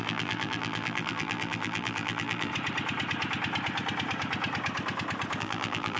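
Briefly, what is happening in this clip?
A 25 HP Chief diesel engine running steadily under load, belt-driving a 7x6-inch water pump, with a rapid, even firing beat.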